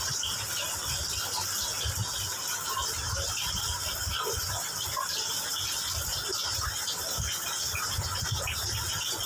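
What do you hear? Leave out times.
Steady background hiss with irregular low thumps and bumps from a handheld phone being moved about, and scattered faint small ticks.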